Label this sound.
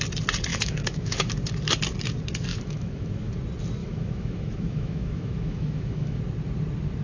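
card pack wrapper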